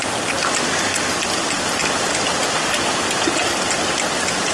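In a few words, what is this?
cat eating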